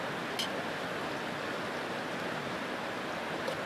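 Metal spoon clinking twice against a steel pot while stirring soup, over a steady rush of creek water.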